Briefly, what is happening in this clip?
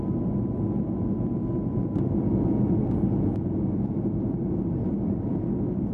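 Airbus A330 cabin noise on descent: the jet engines and the airflow past the fuselage make a steady, even rush.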